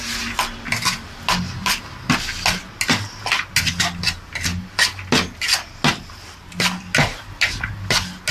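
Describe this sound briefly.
Metal spoon stirring a wet mix of grated zucchini and herbs in a plastic mixing bowl.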